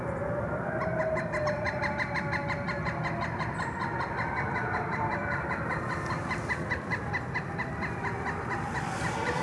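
A chorus of many wolves howling, long wavering howls overlapping one another. A rapid series of short high calls, about three a second, runs through it from about a second in until near the end.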